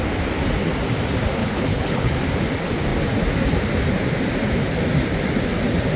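Wind buffeting the microphone in an uneven low rumble over the steady hiss of distant surf on an open sandy beach.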